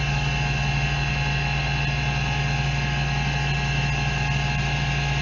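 Rodime RO252 hard disk drive running with its platters spinning at speed: an even hum with a steady high whine, and no seek clicks from the head stepper.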